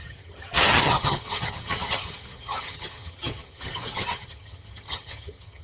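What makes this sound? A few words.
paper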